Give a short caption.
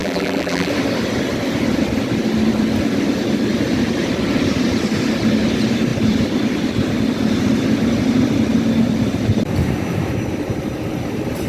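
Steady rumble of an ATR 72-500 turboprop cabin.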